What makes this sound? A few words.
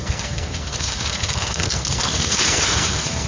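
puppy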